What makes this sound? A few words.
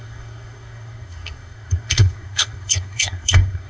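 screwdriver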